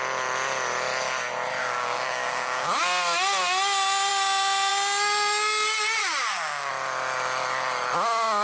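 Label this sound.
chainsaw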